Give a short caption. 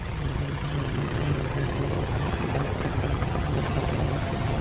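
Onboard sound of a Sodi RT8 rental kart's engine at racing speed.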